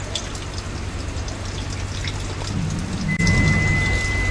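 A single long, steady high beep from the 2015 Subaru Outback's keyless-access signal, starting about three seconds in. It confirms that the key fob has been put into sleep mode: the key is locked out and the car no longer detects it.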